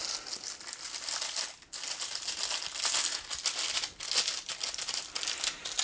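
Plastic packaging crinkling and rustling as it is handled, with a run of small crackles and ticks and a brief pause about one and a half seconds in.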